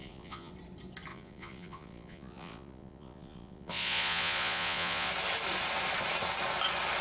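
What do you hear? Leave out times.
Beaten eggs being whisked in a bowl with faint light clicks.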